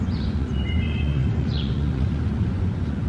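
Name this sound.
bird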